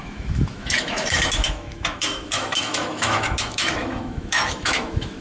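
Ornate wooden gate with metal fittings being worked by hand: its latch and metal parts clank and rattle in a run of sharp knocks, with a short high squeak right at the start.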